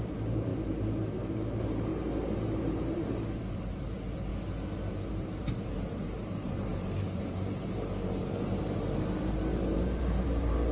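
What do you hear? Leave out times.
The floatplane's Pratt & Whitney PT6A turboprop engines and propellers are running steadily, heard from inside the cabin.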